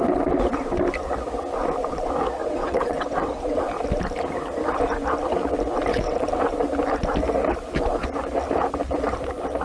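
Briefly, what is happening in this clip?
Underwater spearfishing sounds.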